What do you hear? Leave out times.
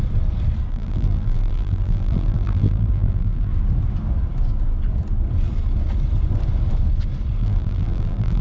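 Steady low wind rumble buffeting the microphone while riding a bicycle, with a faint even hiss above it.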